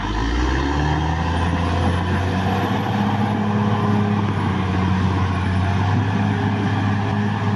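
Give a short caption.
Caterpillar D6R XL bulldozer's diesel engine running hard as the dozer pushes earth, a steady low drone.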